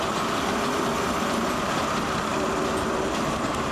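Class 43 HST diesel power car running loud and steady, its MTU diesel engine giving a constant roar with a strong mid-pitched drone.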